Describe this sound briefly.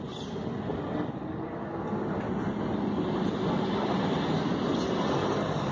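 Toshiba electric multiple unit pulling out of the station and passing close by.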